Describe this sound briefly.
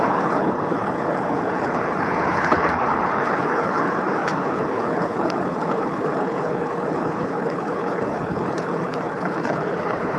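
Road traffic going by.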